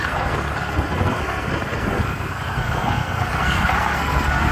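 Scooter riding along a road: a steady low drone of engine, road and wind noise.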